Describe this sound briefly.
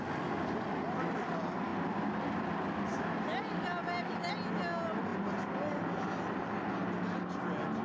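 A pack of bomber-class short-track stock cars running laps on an oval, a loud, continuous din of engines whose pitch rises and falls as cars come through the turns and pass by.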